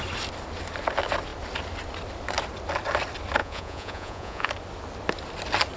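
Stones clinking and knocking against each other at irregular intervals as they are handled and set into a dry stone wall, each a short sharp click.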